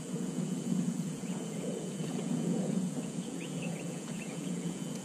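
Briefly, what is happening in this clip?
Outdoor lakeside ambience: a steady low rumble that swells and fades.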